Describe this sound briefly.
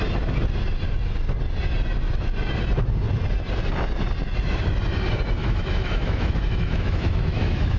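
Freight train of double-stack intermodal well cars rolling past close by: a loud, steady rumble of steel wheels on rail, with a constant run of clicks as the wheels cross rail joints.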